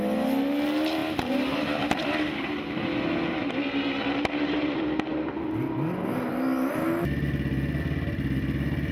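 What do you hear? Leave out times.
Turbocharged Suzuki Hayabusa drag bike engines running at high, steady revs and revving up and down. The pitch sweeps sharply down and back up a few times.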